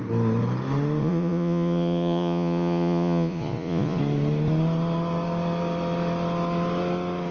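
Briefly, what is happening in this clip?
Built Toyota pickup's engine held at high revs under load as it crawls up a steep rock ledge.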